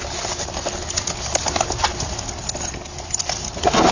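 Light, irregular clicks and taps of a socket, metal terminal hardware and the plastic terminal cap being handled as wire connectors are taken off a car battery's positive terminal, with a slightly louder cluster of knocks about four seconds in.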